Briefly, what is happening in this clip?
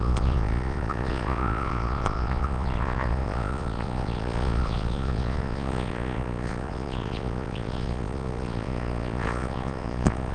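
Outdoor ambience: small birds chirping over and over, with a low wind rumble on the microphone and a few faint sharp clicks.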